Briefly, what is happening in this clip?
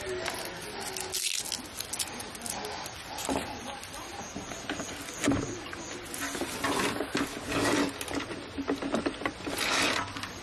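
Handling noises at a wooden table: scattered knocks, taps and scrapes as a garlic bulb is peeled and kitchen things are picked up and set down.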